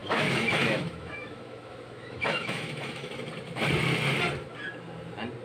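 Juki industrial single-needle sewing machine stitching in a few short bursts, the longest about a second, over the steady hum of its motor.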